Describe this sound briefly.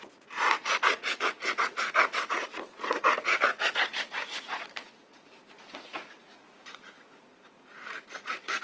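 Scissors cutting through paper in runs of quick, sharp snips.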